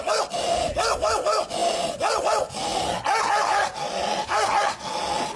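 A man imitating a dog's barking with his voice, one hand cupped to his mouth. The yips come in quick bursts of three or four, roughly once a second, and cut off abruptly near the end.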